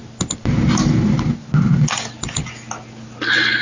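Several faint, scattered clicks from someone working a computer, over near silence.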